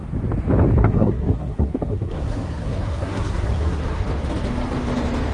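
City bus running: a loud low engine and road rumble. About two seconds in it changes abruptly to the steadier drone heard inside the bus cabin.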